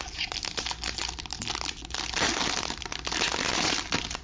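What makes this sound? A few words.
plastic wrapper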